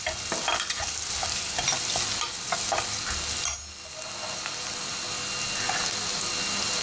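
Chopped onions frying in hot oil in an aluminium pan while a steel spoon stirs and scrapes, clinking against the pan many times. After a last knock just before four seconds in, the stirring stops and a steady sizzle carries on, slowly getting louder.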